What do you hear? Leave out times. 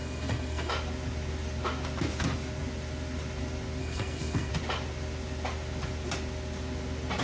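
A metal spatula spreading sauce over a pizza base on a stainless steel tray.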